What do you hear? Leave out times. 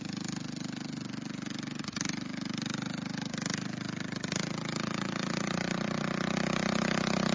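Mini bike engine with a loud straight-pipe slash-cut exhaust, ridden along the street.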